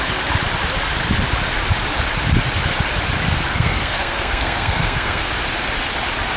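Shallow water running fast down a narrow concrete channel, a steady rushing hiss, with a few soft low thumps on the microphone.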